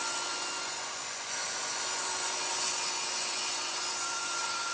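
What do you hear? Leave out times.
Table saw ripping a thin wood panel along the fence.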